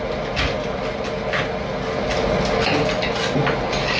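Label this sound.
hammer and chisel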